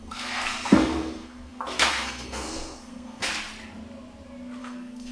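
Water splashing in three short rushes, about a second and a half apart, over a faint steady hum.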